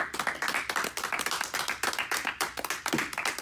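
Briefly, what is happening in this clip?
A small audience applauding: many fast, close hand claps.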